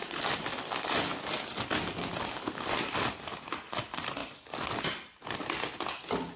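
Thin plastic packaging crinkling and rustling in the hands in irregular crackles, as a packet of button mushrooms is opened and the plastic punnet of mushrooms is pulled out of it.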